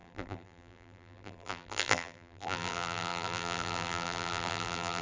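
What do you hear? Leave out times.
Countertop food processor motor running steadily while blending coconut icing, with a low hum and a higher whine.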